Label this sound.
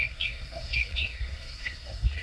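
birds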